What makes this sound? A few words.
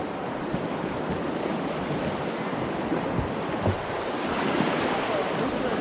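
river rapids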